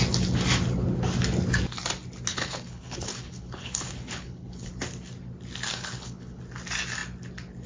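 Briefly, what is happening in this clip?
Perch skin being peeled back off the flesh by hand, giving faint crackling and tearing.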